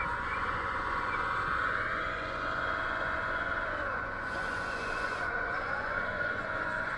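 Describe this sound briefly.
Electric motors and hydraulic pumps of radio-controlled scale construction machines whining as they work, their pitch sliding down and up with the load.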